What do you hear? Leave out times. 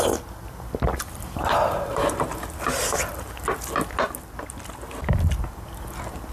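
A person chewing and biting into rice bibimbap and kimchi, picked up close by a clip-on microphone. Irregular short clicks of chopsticks and a spoon against the bowls come throughout.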